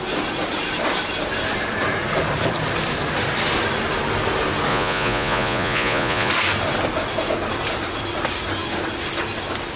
cologne, ubierring, sparkasse, automatenraum
soundmap cologne/ nrw
sparkasse morgens, automatenraum, menschen und maschinen
project: social ambiences/ listen to the people - in & outdoor nearfield recordings
26 May 2008, ~19:00